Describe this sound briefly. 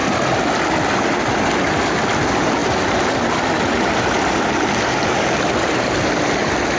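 Running water rushing steadily, like a stream or small cascade, at an even level throughout.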